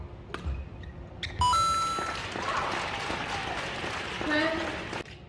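Badminton racket strikes on a shuttlecock about a second apart, then a loud, brief high tone as the rally ends. A crowd cheers and claps for about three seconds, with a shout near the end.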